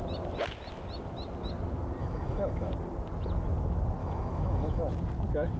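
A golf six-iron strikes the ball once, a single sharp crack under half a second in. The golfer calls the strike a tad clunky. A steady low background rumble follows.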